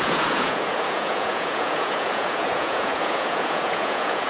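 Creek water rushing steadily over a shallow rocky riffle, changing suddenly to a brighter hiss just under a second in.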